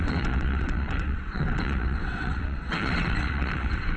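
Wind buffeting an action camera's microphone: a constant low rumble with rough gusts swelling several times, the strongest about three seconds in.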